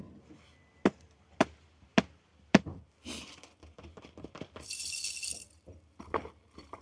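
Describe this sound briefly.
Handling noises as a pair of fleece-lined sneakers is picked up and moved about.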